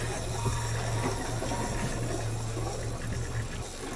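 Boat engine running steadily at low speed, a constant low hum, with water hissing and washing past the hull.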